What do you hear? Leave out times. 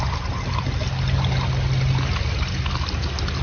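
Two-stroke fuel mix poured from a glass jar through a plastic funnel into a chainsaw's fuel tank: a faint, steady trickle.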